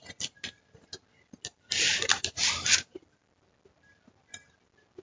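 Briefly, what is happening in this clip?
Close-up handling noises: rustling and crinkling with scattered small clicks and crunches, as hands work through hair and handle a cardboard box of corn starch and its wrapper.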